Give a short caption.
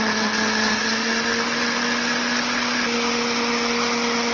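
Ninja blender motor running at full speed with the blender cup locked on, puréeing a salsa verde of charred tomatillos and jalapeño. It starts suddenly and holds a loud, steady whirring whine.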